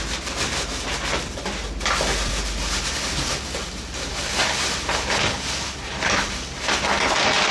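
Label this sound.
mixing bowl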